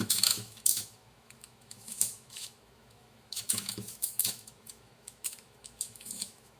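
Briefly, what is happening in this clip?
Paper strips being handled on a paper pattern: irregular rustles and scrapes as they are smoothed flat by hand and stuck down with clear adhesive tape.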